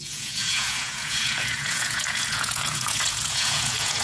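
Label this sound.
frying eggs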